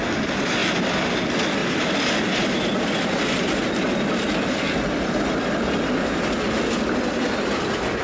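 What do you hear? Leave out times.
Trams rolling through a track junction: steel wheels clattering over the points and crossings with sharp clicks and a faint squeal.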